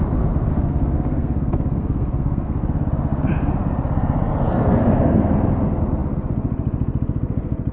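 Bajaj Pulsar NS200's single-cylinder engine running at low revs as the bike slows down, with wind rush on the helmet microphone. Over the last couple of seconds the engine's separate firing pulses become distinct as the revs drop.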